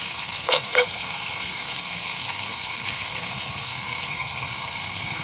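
Margarine melting and sizzling in a hot wok, a steady hiss, with two short knocks about half a second in.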